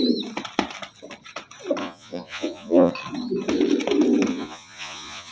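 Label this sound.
pigeon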